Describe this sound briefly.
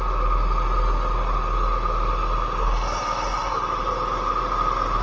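Sears Roper mini bike's small engine running at a steady speed while riding, with a steady whine over a deep rumble of wind on the helmet microphone.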